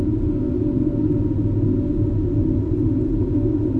Hofstrasse, Birsfelden, Schweiz - Kraftwerk Birsfelden
inside a hydro-electric powerplant
Take a dive down to the turbines and listen to the rotation from the inside. The noise is transmitted directly through the building's concrete structure up to the iron handrail of the pedestrian bridge, where the sound is picked up with the modified magnetic pickup from a bass guitar.
Recorded on a Zoom H6 with added sound from the MS microphone.